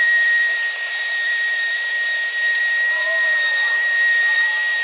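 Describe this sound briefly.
Electric random orbital sander with a shop vac drawing dust from it, running with a steady high whine as it sands the epoxy-and-fiberglass skin of a 3D-printed hydrofoil.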